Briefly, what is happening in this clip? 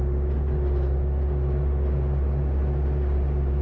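Bobcat skid-steer loader engine running, heard loud and close from the operator's seat.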